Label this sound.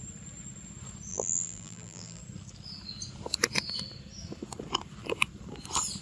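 leaf litter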